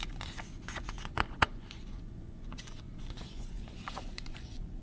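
Paper page of a picture book being turned by hand, rustling and scraping, with two sharp taps close together about one and a half seconds in.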